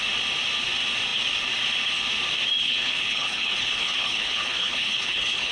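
Steady hiss of background noise, with one brief high chirp-like sound about two and a half seconds in.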